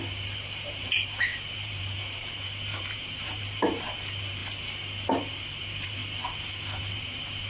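Wooden spoon stirring grated carrots through milk in a kadhai, with a handful of soft, scattered knocks and scrapes of the spoon against the pan, the loudest about five seconds in, over a faint steady hum.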